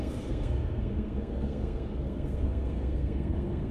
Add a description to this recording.
near one of the main entrance gates. (geek note: SD702 audio technica BP4025)